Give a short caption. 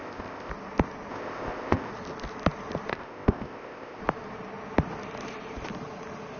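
Panasonic industrial ceiling fans running: a steady hum with a faint held buzzing tone and the rush of moving air.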